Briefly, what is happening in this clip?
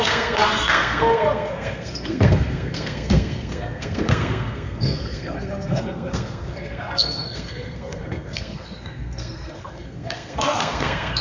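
Basketball game on a hardwood gym floor: the ball bouncing in sharp knocks, sneakers squeaking, and spectators and players talking and shouting, all echoing in the hall.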